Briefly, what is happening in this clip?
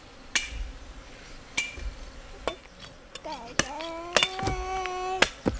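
Machete blade chopping at cassava stems and roots, a series of sharp, irregular knocks.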